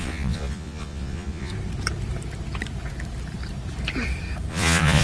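A child quietly chewing a soft marshmallow, with faint mouth clicks. A louder rustling noise comes in near the end.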